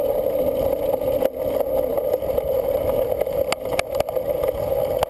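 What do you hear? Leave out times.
Cyclocross bike ridden hard over rough ground: a steady drone of tyre and wind noise broken by frequent knocks and rattles over bumps.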